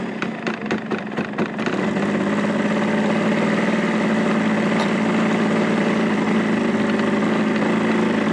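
Engine of a giant-scale radio-controlled de Havilland Tiger Moth model in flight. A few sharp pops in the first two seconds, then a steady engine note that grows louder as the plane comes in and holds.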